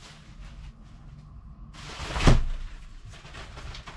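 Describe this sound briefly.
Umbrella pushed open.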